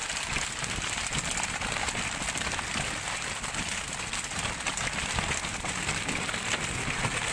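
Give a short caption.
Steady rushing noise of wind and sea aboard a pole-and-line tuna fishing boat, with scattered light knocks and patters.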